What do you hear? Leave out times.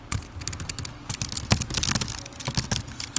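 Typing on a computer keyboard: irregular keystrokes.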